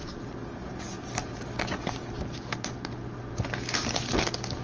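2020 Panini Prizm football trading cards being handled and set down on a tabletop: a scatter of light clicks and rustles of card stock, busiest about three and a half seconds in.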